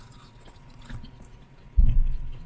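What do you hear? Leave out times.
A person chewing a mouthful of deep-dish pizza with the mouth closed, with soft wet smacks and clicks scattered through.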